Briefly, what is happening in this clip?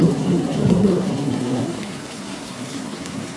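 Steady rain with thunder.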